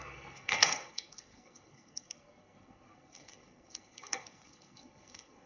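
Clicks and taps of a small kitchen knife and gloved fingers against a ceramic plate and stone countertop as dried figs are slit and stuffed with garlic cloves, with the loudest clatter about a second in and a second cluster of taps near the four-second mark.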